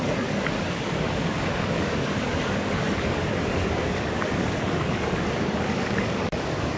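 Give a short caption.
Mountain stream rushing over boulders in small rapids, a steady full rush of water.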